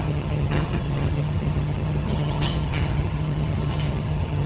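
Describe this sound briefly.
Steady machine hum, with half a dozen short knocks and scrapes of a scraper against a bowl of melted chocolate.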